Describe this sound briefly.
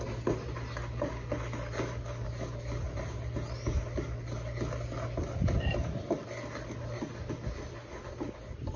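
Stainless steel milk pitchers clinking against each other and being set down on a granite countertop while steamed milk is poured from one to the other.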